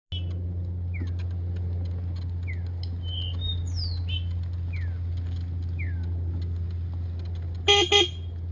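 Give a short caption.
Birds chirping with short, falling calls over a steady low hum.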